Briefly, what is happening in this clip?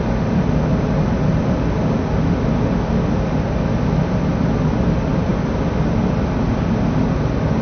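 Steady low rumbling noise that holds at one level without change throughout.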